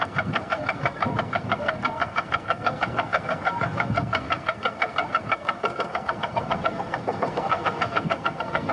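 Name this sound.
tractor engine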